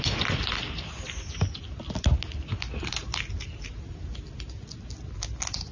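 A galago (bushbaby) chewing and crunching a small piece of food held in its hands: faint, irregular crisp clicks and crackles, a few louder ones about half a second in and again near the end.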